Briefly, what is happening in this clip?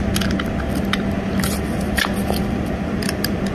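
Scattered small clicks, taps and scrapes of cardboard being pierced to make holes, with a few sharper clicks, over a steady low hum.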